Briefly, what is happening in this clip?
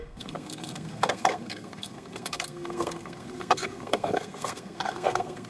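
Fast-forwarded clatter of items being handled, moved and set down.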